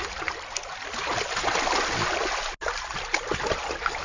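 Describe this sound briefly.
Crayon scribbling on paper.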